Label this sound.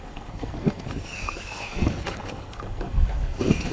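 fishing reel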